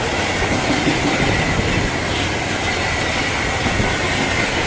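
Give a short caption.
Passenger and freight trains on an electrified Portuguese line passing, with the drivers sounding the horn in greeting.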